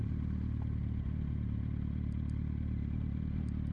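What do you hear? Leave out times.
Motorcycle engine running steadily under the rider, its pitch drifting slowly down as the bike slows.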